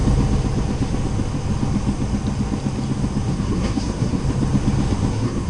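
A steady low machine hum, with a faint tick about three and a half seconds in.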